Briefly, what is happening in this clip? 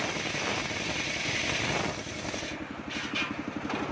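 Engine of a home-built circular sawbench running steadily while its large blade rips coconut-palm wood lengthwise into planks.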